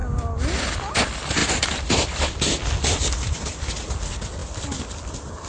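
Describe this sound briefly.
Wind rumbling on the microphone.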